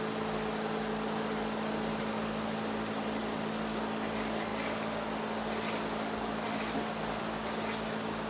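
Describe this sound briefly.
Steady low electrical hum, with faint scratchy rustles now and then as a long strand of chair cane is drawn through the woven cane.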